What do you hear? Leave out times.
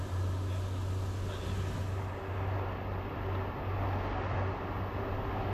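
Boat engine running steadily under way: a constant low drone with a rushing haze of wind and water over it.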